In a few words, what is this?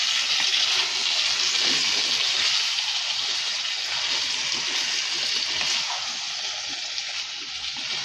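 frying food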